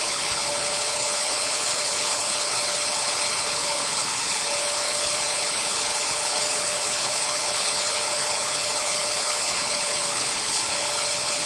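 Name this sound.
carpet cleaner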